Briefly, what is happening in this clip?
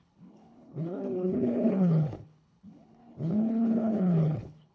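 Lion roaring in a long bout.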